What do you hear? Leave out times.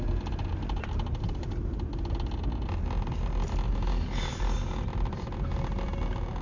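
Steady low rumble of road traffic.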